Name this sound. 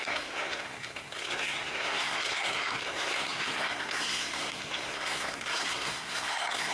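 rustling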